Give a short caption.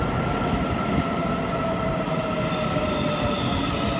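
Taiwan Railways commuter electric multiple-unit train pulling into the station.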